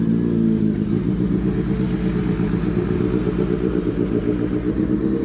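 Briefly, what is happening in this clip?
1986 GMC Sierra Classic 2500 pickup's engine running steadily, a deep drone of several low pitched tones with a pulsing low end.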